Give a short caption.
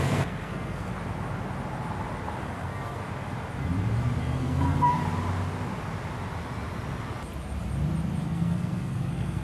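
Street traffic.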